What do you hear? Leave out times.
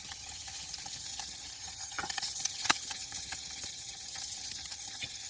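Chorizo sizzling on a round steel griddle (comal) over a wood fire, with sharp pops and crackles here and there.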